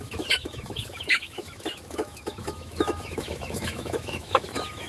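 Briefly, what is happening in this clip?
A flock of young hens (pullets) clucking, many short overlapping calls all through.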